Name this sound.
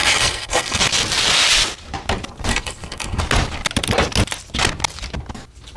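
plastic film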